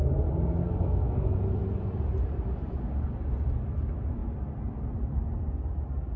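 Steady low road and tyre rumble inside the cabin of a Mercedes-Benz EQS electric sedan as it drives along, with no engine note.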